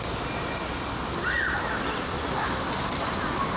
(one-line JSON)
{"title": "Park near Monastery, Dzerginsk", "date": "2011-05-22 15:30:00", "description": "Dzerginsk, park near monastery", "latitude": "55.62", "longitude": "37.84", "altitude": "128", "timezone": "Europe/Moscow"}